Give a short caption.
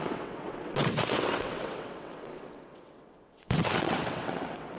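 Firecrackers going off in water: about six sharp bangs at uneven intervals, the last two close together.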